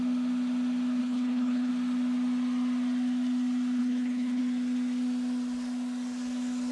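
Micro-hydro turbine and generator running under about 50 psi of penstock pressure: a loud, steady hum at one pitch over a continuous hiss.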